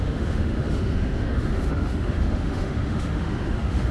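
Steady low rumble of distant city traffic, with faint footsteps ticking about twice a second.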